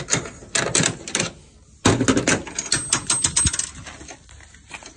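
The chrome locking latch on the rear storage boot of a 1968 Silver Streak Sabre aluminium trailer being worked open: a quick run of metallic clicks and rattles, with one sharp clack about two seconds in, thinning out after about four seconds.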